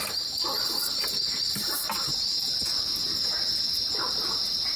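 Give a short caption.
Steady high-pitched insect chorus in the forest.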